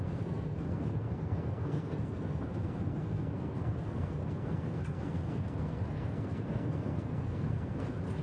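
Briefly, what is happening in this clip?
Tram running along street track, heard from inside the driver's cab.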